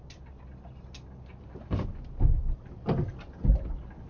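Several dull thumps and knocks from someone moving about and handling gear on a small boat. They start about two seconds in, after a couple of faint clicks.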